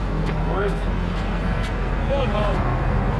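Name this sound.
traffic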